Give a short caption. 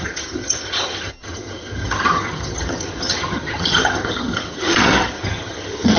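Flour-and-water batter being mixed in a ceramic bowl: wet sloshing and squelching with scattered knocks against the bowl, a few of them sharper and louder.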